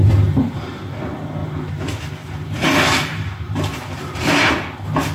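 Sponges soaked in dish-soap foam squeezed by gloved hands over a plastic tub: wet squelching and foam spattering into the tub in separate squeezes, with a dull thump just after the start.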